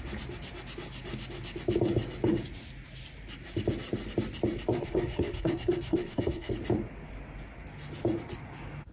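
Scratchy rubbing of a paint marker's tip worked over a diecast model bus body, with runs of quick taps and clicks in the middle, about four a second at their busiest; it stops shortly before the end.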